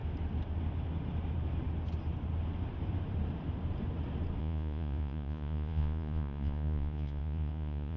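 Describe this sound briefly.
Engine and road noise inside a moving vehicle's cabin, a steady drone.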